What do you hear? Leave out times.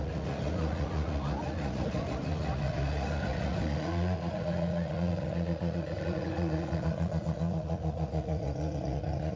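Modified Japanese sports car engines pulling away at low speed, one after another: a steady exhaust note held at low revs for most of the time.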